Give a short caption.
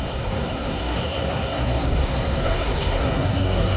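Hexacopter's six electric motors and propellers running steadily: several steady whining tones over a hiss, slowly getting louder.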